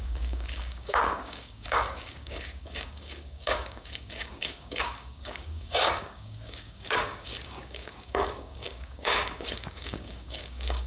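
Spoon stirring sliced onions through thick besan batter in a wooden bowl: soft, irregular scrapes and clicks, roughly one a second, as the onions are coated.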